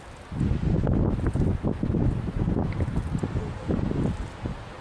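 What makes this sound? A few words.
wind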